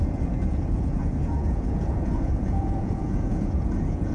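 Steady low rumble of a car driving on the highway, road and engine noise heard from inside the cabin.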